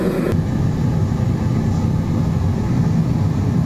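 Gas forge burner running with a steady rushing noise, strongest low down, while it heats a steel bar.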